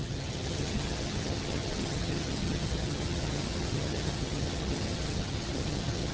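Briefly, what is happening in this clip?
Water rushing over a concrete spillway weir, a steady loud hiss, with heavy wind buffeting on the microphone that gives a rough rumble underneath.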